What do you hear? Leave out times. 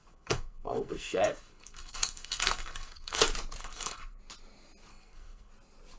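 Baseball card pack wrapper being torn open and crinkled in the hands.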